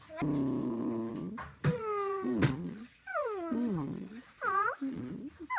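A pet dog "talking back": a string of about six drawn-out grumbling whines that slide down and up in pitch, the longest lasting over a second.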